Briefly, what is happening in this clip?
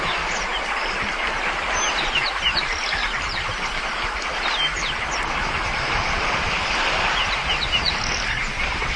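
Birds calling with many short, high chirps scattered throughout, over a steady hiss and a low, constant hum.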